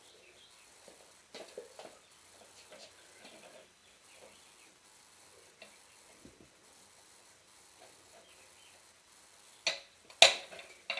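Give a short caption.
Sparse metallic clinks and taps of hand tools and suspension hardware being handled at a car's rear hub.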